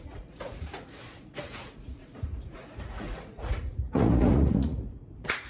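A fan being unpacked from its cardboard box: rustling and light knocks of cardboard and plastic parts being handled, with one loud thud about three and a half seconds in that fades over about a second, and two short knocks near the end.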